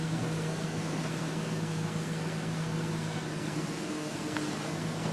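A Komatsu PC300LC excavator's diesel engine runs with a steady low hum, over the even rush of a swollen brook. It starts suddenly a moment in.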